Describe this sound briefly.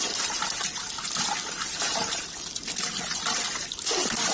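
Shallow pond water splashing and trickling in small, irregular splashes as hands scoop small fish out of a seine net and drop them into plastic baskets and a water-filled metal bowl.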